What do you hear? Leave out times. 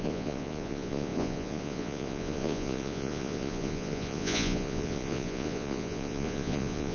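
Diesel train heard from inside the passenger car as it slows into a station.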